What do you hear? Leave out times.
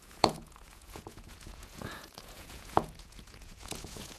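A screwdriver being turned hard in a delidding tool, pushing the Intel Core i9-11900K's heatspreader sideways across the die.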